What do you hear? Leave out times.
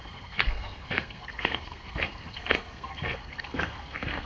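Footsteps of a hiker on a dirt-and-gravel forest track.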